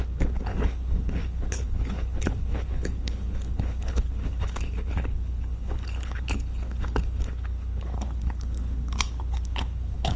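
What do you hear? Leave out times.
Close-miked biting and chewing of a crisp green-tea sandwich cookie.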